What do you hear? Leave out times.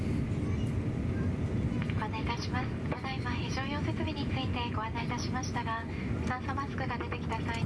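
Steady low rumble inside the cabin of an Airbus A350-900 airliner during pushback.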